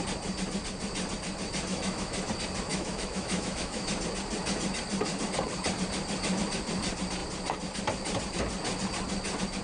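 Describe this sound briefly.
Steam locomotive 'Spreewald' running uphill: a steady, fast, even churn of exhaust and running-gear clatter over a constant hum.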